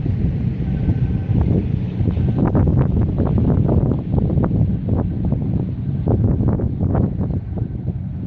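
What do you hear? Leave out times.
Wind buffeting the microphone in irregular gusts, a continuous low rumbling noise.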